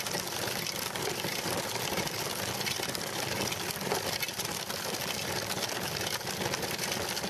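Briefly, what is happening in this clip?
Steady road noise of a child's bicycle rolling over rough asphalt, picked up right on the bike: tyre rumble with a dense, constant rattle.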